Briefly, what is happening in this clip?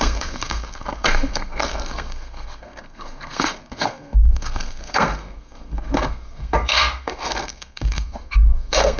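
Plastic shrink wrap being slit and torn off a sealed trading-card box and the inner pack wrapping handled: crinkling with sharp ripping sounds at irregular intervals.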